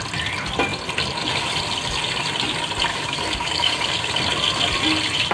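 Steady sizzling of raw chicken pieces dropped into hot oil in a steel pot, with a few knocks of the bowl and ladle against the pot.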